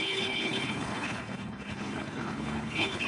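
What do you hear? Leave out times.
Vehicle horns honking in busy street traffic.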